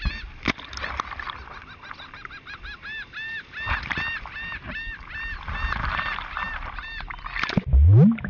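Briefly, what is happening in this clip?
A breaking wave washes over an action camera at the water's surface, with water splashing and rushing across the housing.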